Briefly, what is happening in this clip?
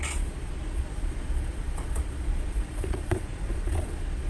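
Computer mouse clicking.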